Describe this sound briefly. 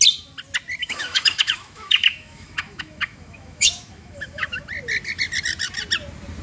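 Caged kecial kombo singing: a string of sharp chirps and whistles.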